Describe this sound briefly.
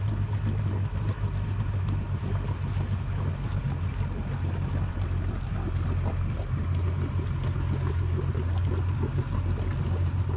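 Yamaha outboard engine running at idle.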